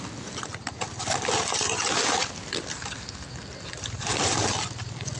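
Dry leaf litter rustling and crackling as hands and a knife work small mushrooms free of the forest floor: two short spells of rustling, the first about half a second in and a shorter one later, with a few light clicks.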